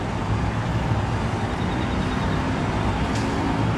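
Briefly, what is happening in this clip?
Motor traffic.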